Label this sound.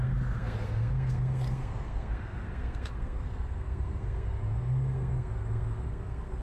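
road traffic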